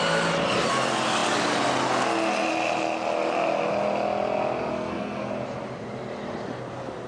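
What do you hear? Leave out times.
Two Mustang V8s drag racing: engine sound at the line.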